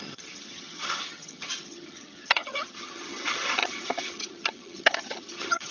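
Hands packing raw baby corn, chilies and green onions into a whole pig carcass: scattered sharp clicks and short rustles, with a brief hiss of seasoning sprinkled over the filling about three and a half seconds in.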